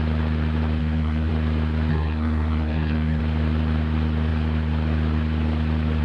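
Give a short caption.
Electric desk fan starting up and running.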